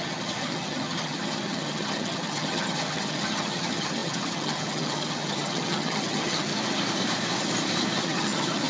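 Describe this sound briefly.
New Holland TR98 combine harvester running while it cuts soybeans.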